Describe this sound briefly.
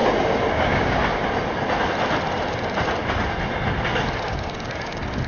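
VIA Rail passenger train passing.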